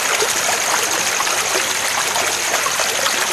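Muddy rain runoff flowing steadily through a ditch, a continuous rushing hiss with many small splashes.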